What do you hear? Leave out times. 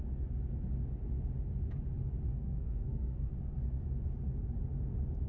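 Chevrolet Colorado Z71 pickup cruising at steady speed: a continuous low rumble of engine and tyre noise, with scattered faint ticks.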